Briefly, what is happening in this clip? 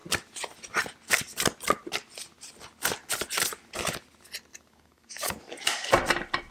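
A Moon Child tarot deck shuffled by hand.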